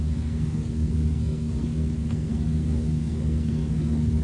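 Small gasoline engine of a fishing boat running at a steady idle: an even low drone that holds one pitch, with a faint click about two seconds in.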